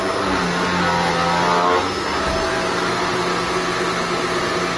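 Shark upright vacuum cleaner running with a steady hum as it is pushed over carpet tiles and a wood floor. About one and a half seconds in there is a brief louder surge with a shift in pitch.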